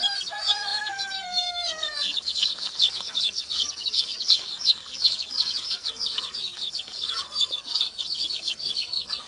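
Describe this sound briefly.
A brood of chicks peeping continuously in a dense, high chorus of rapid chirps.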